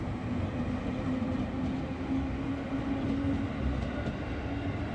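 Ex-JR 205 series electric commuter train passing close by: a loud, steady rumble of wheels on the rails with a low steady hum over it and a few faint rail clicks.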